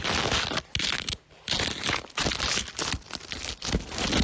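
Puffer jacket fabric rustling and rubbing close to the microphone as the wearer shifts position, in a run of loud, scratchy bursts.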